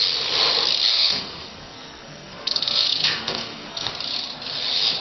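BMX bike's freewheel hub ticking rapidly as the bike coasts, with tyres rolling on tarmac. It is loudest in the first second and a half, drops back, then returns in the second half.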